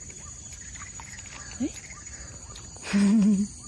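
Steady high-pitched insect buzz with faint scattered bird chirps. A short rising call comes just under two seconds in, and a louder, brief wavering call about three seconds in.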